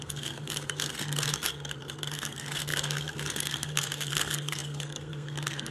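Crinkling and crackling of a strip of small clear plastic bags of diamond painting drills being handled, with many small irregular clicks, over a steady low hum.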